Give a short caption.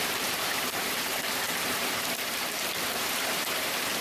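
Mountain thunderstorm: steady rain falling.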